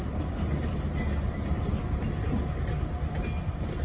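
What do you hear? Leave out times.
Freight train of covered hopper cars rolling past: a steady low rumble with the clickety-clack of steel wheels over the rail joints.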